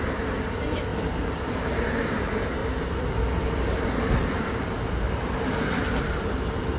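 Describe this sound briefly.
Steady mechanical hum with a low rumble, broken by a few sharp knocks, two of them close together.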